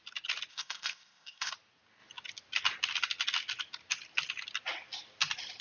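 Typing on a computer keyboard: quick runs of keystrokes, with a short pause about one and a half seconds in before the typing resumes.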